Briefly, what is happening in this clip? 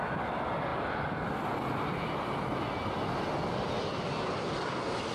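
Jet airliner's engines roaring as it comes in to land low overhead.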